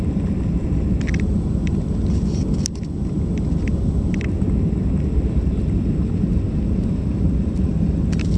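Airliner cabin noise as the jet rolls on the ground: a steady low rumble of engines and wheels, with a few light clicks and rattles, one sharper click about two and a half seconds in.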